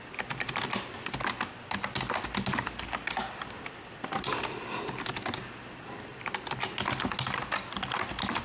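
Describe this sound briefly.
Typing on a computer keyboard: a long run of irregular key clicks, with stretches of voices in the background.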